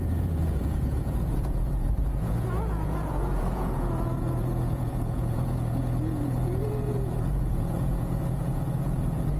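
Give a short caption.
Honda CBR650R's inline-four engine running at low, steady revs through the first two-thirds.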